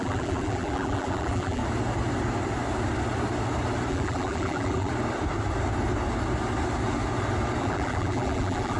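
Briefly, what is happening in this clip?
Steady rush of turbulent water churning out of the outlets beneath a hydroelectric powerhouse into the tailrace.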